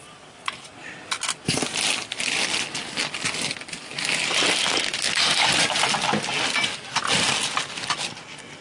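Packing wrap being handled and pulled open by hand, crinkling and crackling. A few scattered crackles at first, then dense crinkling from about three and a half seconds in, easing off near the end.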